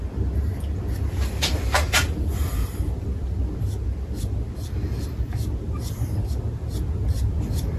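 Paintbrush stroking wood preservative onto a wooden ship's-wheel spoke handle, a faint scratchy brushing. A few sharp clicks come about one and a half seconds in, over a low steady hum.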